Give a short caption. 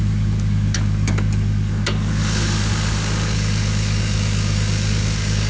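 Lexus IS300's 3.0-litre inline-six idling steadily through a GReddy aftermarket exhaust.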